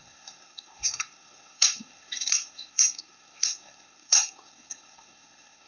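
Bonsai scissors snipping thin twigs off an anting putri (water jasmine) bonsai: about six sharp snips, one every half-second or so.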